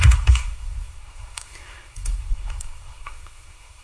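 Typing on a computer keyboard with mouse clicks: a few scattered, light keystrokes and clicks, after a louder low thump and cluster of clicks at the very start.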